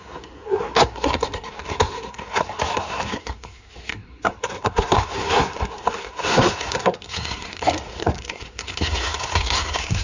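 Cardboard plastic-model kit box being opened and its contents handled: irregular rustling and crinkling with sharp clicks and taps, the rustle growing denser near the end.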